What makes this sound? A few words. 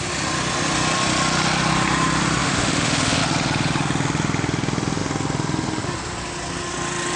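motorbike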